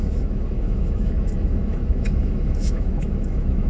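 Steady low hum inside a car's cabin, with a few faint, scattered clicks and taps from plastic spoons and cups as shaved ice is eaten.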